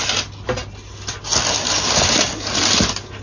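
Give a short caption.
Tissue paper and plastic wrapping rustling and crinkling as a cardboard sneaker box is unpacked by hand.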